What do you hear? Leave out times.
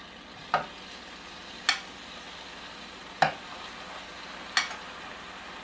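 Marinated shrimp sizzling in a hot frying pan. Each time another shrimp is laid in there is a sharp, loud hiss that dies away, six in all, over a building steady sizzle. After a brief cut, a pan full of shrimp frying with an even sizzle.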